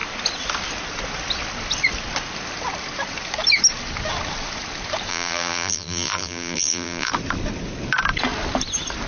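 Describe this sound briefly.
Scattered sharp pops and crackles from an open wood fire and eggs cooking in a clay pot, over a steady faint hiss, with short high bird chirps throughout.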